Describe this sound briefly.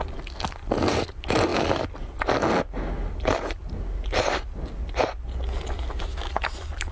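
Close-miked eating: noodles slurped from a cup of soup, wet chewing and bites into soft steamed buns, as an irregular run of smacks and crackles.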